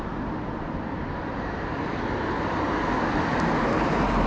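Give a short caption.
Road traffic: a steady wash of cars and tyres on a road.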